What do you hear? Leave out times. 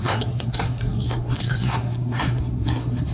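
Crisp crunching and chewing of a battered fried banana fritter (chuối chiên) with a crispy rice-flour and black-sesame coating, in irregular crunches, over a low steady hum.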